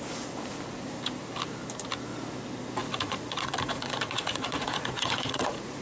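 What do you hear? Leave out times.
Typing on a computer keyboard: a few single keystrokes.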